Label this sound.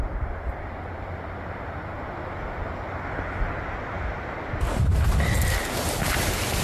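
microphone noise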